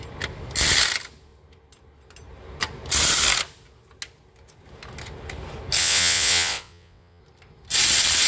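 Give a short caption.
Power ratchet running bolts into the cylinder head of a Dodge RAM 1500's 4.7 V8 after a lifter job.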